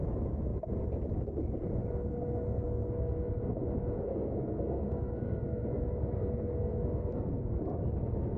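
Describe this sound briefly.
Running sound of a Sotetsu 9000 series electric train with a Hitachi IGBT VVVF inverter and right-angle cardan drive.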